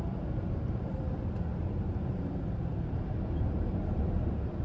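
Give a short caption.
Steady low rumble of a coach's engine and road noise heard from inside the passenger cabin.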